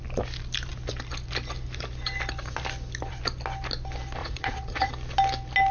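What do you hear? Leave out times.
Close-miked eating of dumpling rice cake soup: chewing and mouth sounds, with many small clicks and taps of chopsticks against the bowl, some leaving a brief ring.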